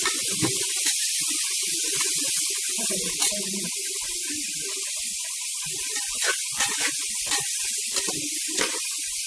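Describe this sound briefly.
Rice sizzling and crackling as it toasts in hot ghee in an aluminium pressure cooker, a steady hiss, the stage before water is added.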